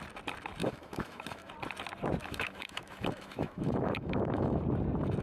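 Footsteps of a person running on dry dirt and gravel, heavy thuds about two a second, picked up by the camera being carried.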